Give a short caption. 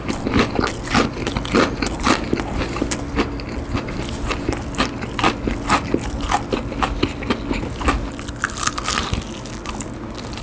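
Person biting into and chewing a crispy BBQ Golden Olive fried chicken drumstick, the fried batter crunching throughout.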